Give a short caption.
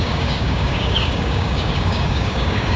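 Open-air field ambience: a steady low wind rumble on the microphone.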